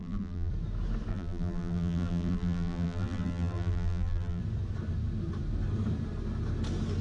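Engine of an LS-swapped Jeep Wrangler TJ, a 5.3 V8, running with a steady low rumble while it crawls a rocky trail, heard from on board the Jeep.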